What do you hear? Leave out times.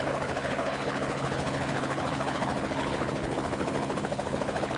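Robinson R44 Raven I helicopter's six-cylinder Lycoming O-540 piston engine and two-blade main rotor running as it comes in to land, hovers low and settles onto its skids.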